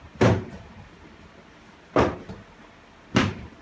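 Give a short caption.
Hollow knocks and bangs on a whiteboard panel. Two single knocks come first.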